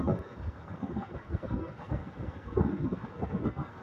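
Express passenger train running, heard from aboard a carriage: a steady low rumble of wheels on the track, with uneven rattling and knocking.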